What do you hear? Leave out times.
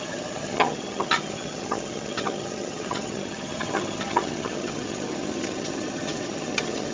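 Mini excavator's diesel engine running at steady revs as it tracks slowly along a dirt track. Short runs of sharp clicks and clanks come and go over the steady engine sound.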